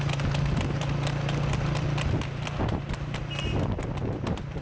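A harness horse pulling a cart trots fast on asphalt, its hooves clip-clopping in an even beat of about five strikes a second over a steady low hum.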